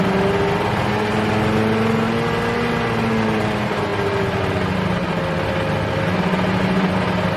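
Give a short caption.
Ultralight experimental helicopter's engine starting for its first run-up.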